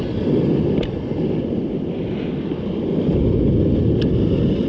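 Surf washing over shoreline rocks, with wind buffeting the microphone; the rush of water grows louder about three seconds in. A few sharp clicks cut through it, near the start, about a second in and about four seconds in.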